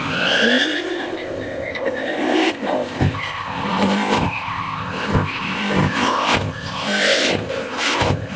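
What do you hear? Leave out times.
Modified BMW drift car sliding around a drift pad.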